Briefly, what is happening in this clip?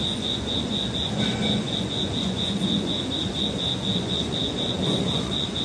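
Cricket trilling steadily in a fast, even pulse, over faint low background noise.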